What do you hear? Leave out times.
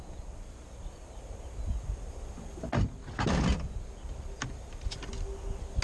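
Chainsaws and gear being handled in a car boot.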